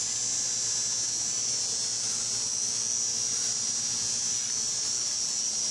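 Steady machine hum with a constant high-pitched hiss, the background drone of a Metro station's machinery.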